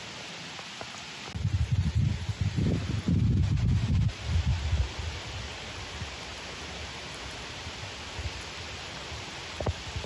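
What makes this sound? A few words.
rain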